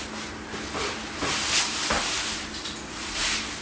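Scattered light knocks and rustles of small tools and materials being moved around on a fly-tying desk while searching for a whip-finish tool.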